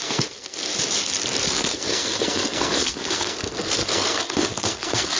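Plastic shipping bag crinkling and rustling without a break, full of small crackles, as it is wrestled out of a tight cardboard box.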